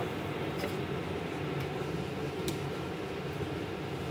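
Steady low rushing noise of lit gas stove burners under iron tawas, with a few faint clicks. It cuts off suddenly at the end.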